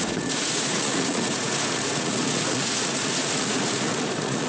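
Heavy rain falling on a car's roof and windshield, heard from inside the cabin as a steady, even hiss.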